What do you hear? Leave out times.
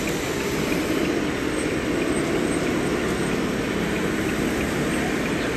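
Steady mechanical running noise of radio-controlled construction models working together.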